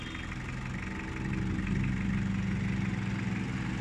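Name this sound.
diesel engine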